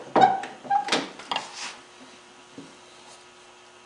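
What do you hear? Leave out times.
Wooden mallet striking a bench chisel to chop the waste out between dovetail tails in a wooden board.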